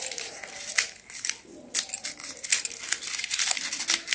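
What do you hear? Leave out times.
A small piece of paper being crumpled by hand into a rough wad: faint, irregular crinkling with many small crackles.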